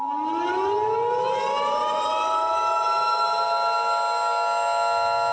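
EAS two-tone attention signal, a steady pair of tones near 1 kHz, under a civil defense siren that winds up in pitch over about the first two seconds and then holds a steady wail.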